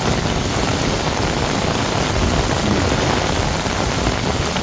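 Heavy rain pouring onto a flooded street, a steady, even hiss.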